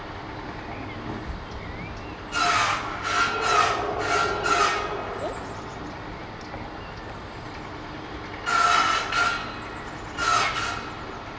Liebethaler Grund, Pirna, Deutschland - Sawing wood on circular saw
everyday village noise, Sawing wood on circular saw